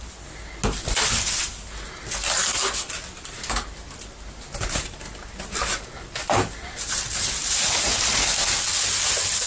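Plastic wrapping bag and cardboard box rustling and crinkling as a packed vacuum cleaner is unpacked by hand, in scattered scrapes with a sharp knock about six and a half seconds in. Near the end the plastic bag crinkles steadily as it is handled.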